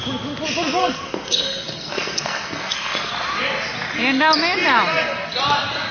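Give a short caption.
Basketball game sounds in a large gym: a ball bouncing on the hardwood court and players and spectators calling out.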